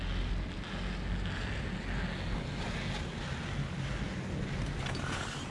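Wind buffeting the microphone over rushing water, a steady low rumble with a hiss above it.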